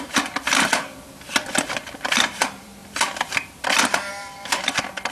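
Air Zone Twin Tech 10 toy dart blaster being worked by hand: a string of irregular plastic clicks and clacks as the priming handle is pulled back and the rotating barrel indexes round. One click about four seconds in is followed by a brief ringing buzz.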